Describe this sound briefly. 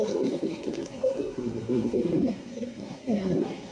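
Pot of water with chunks of meat at a rolling boil, bubbling continuously, with a few sharp clicks of a metal fork against the pot as pieces are lifted out.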